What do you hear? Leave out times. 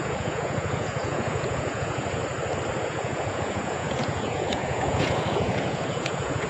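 Continuous rush of flowing stream water under a steady high-pitched insect drone, with a few light clicks.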